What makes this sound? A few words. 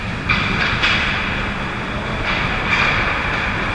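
ice skates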